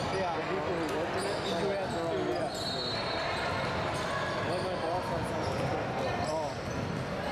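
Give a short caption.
Basketball game sounds in a large gym: a ball bouncing on the hardwood court during play, under a steady mix of distant players' and onlookers' voices.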